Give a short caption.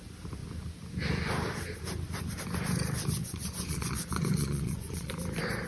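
Domestic cat purring while being stroked.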